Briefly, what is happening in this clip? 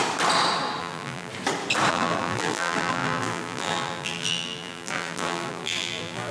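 A squash rally.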